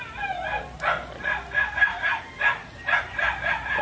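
Dog yapping over and over, short high-pitched barks coming about three a second.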